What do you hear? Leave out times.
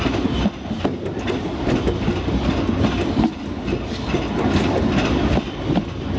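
A 2 ft narrow-gauge train carriage running along, its wheels clattering over the rail joints with a steady rumble, heard from an open veranda. Late on there is one short toot of the horn.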